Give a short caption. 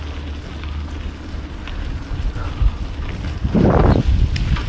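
Wind buffeting the microphone: a steady low rumble.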